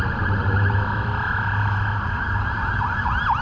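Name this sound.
siren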